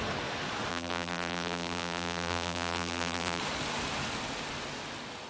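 Heavy rain pouring steadily over the city, a dense even hiss that fades out near the end.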